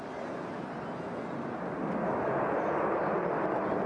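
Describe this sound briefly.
Eurofighter Typhoon FGR4 fighter jet in flight.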